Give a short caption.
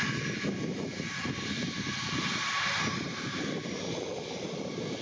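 Airbus A321 turbofan jet engines running at low taxi power: a steady jet whine with thin high tones over a rushing hiss.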